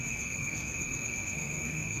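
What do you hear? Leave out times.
Crickets trilling continuously at two steady high pitches, over a faint low rumble.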